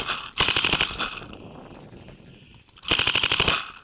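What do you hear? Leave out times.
Paintball markers firing rapid strings of shots: about eight bursts.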